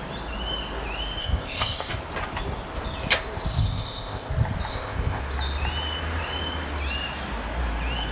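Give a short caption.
Garden birds chirping, short high calls repeated in little groups of two to four, over a low background rumble.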